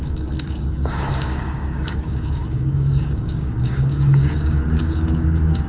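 Small clicks and scrapes of a charging cable and its packaging being handled, over a low steady hum, with a sharper click near the end.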